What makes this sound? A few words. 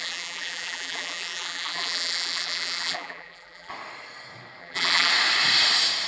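steam locomotive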